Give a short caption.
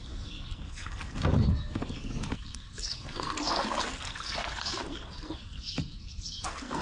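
Kayak paddle strokes: the blades dip and splash, and water trickles off them.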